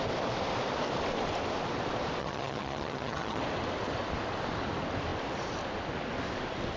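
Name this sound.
river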